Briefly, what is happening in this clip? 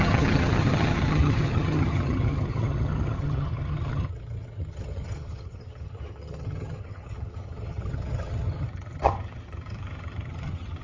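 Mahindra 575 DI tractor's four-cylinder diesel engine running as the tractor works a field with a rear cultivator.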